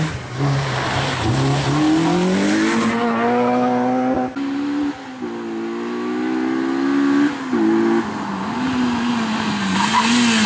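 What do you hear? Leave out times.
Honda Civic Type R's four-cylinder engine driven hard, revving up and dropping back again and again through gear changes and corners, with tyre squeal.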